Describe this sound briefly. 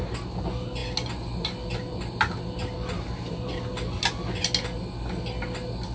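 Light, irregular clicks of a hand screwdriver turning the screws that fasten a DC motor into a dialysis machine's blood pump assembly, over a steady low hum.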